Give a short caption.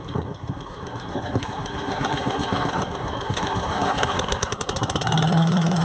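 A Wheel Horse C181 garden tractor's single-cylinder engine idling.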